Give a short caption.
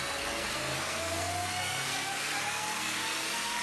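A 427ci LS V8 with a Whipple 3.0L twin-screw supercharger making a full-load pull on an engine dyno, its revs and a whine climbing steadily from about 2,600 rpm.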